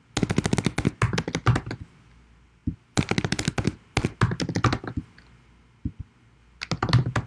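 Typing on a computer keyboard: three quick runs of keystrokes with short pauses between them.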